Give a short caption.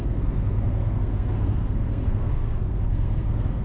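Heavy truck's diesel engine and tyres heard from inside the cab while cruising on the highway: a steady low drone with road noise.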